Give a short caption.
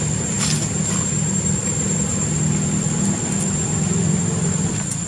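A steady low engine hum with a continuous high-pitched whine above it and a few faint clicks.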